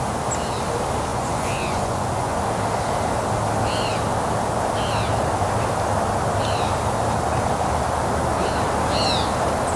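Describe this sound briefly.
Small birds chirping now and then in the trees.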